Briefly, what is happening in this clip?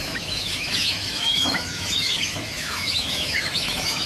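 A crowded cage of sooty-headed bulbuls fluttering and flapping their wings, amid constant high chirping of caged birds.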